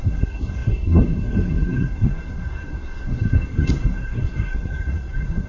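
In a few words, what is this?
train horn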